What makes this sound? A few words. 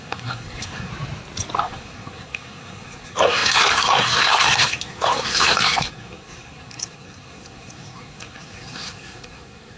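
water splash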